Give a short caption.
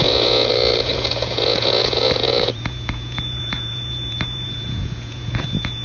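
Distorted, feedback-like noise from an iPhone 4s with a faulty audio IC chip on its logic board, played through an external speaker, over a steady low hum.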